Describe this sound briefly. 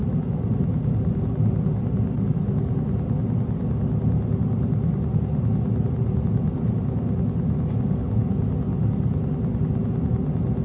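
Steady low hum and rumble of room noise with a few faint steady whines above it, unchanging throughout.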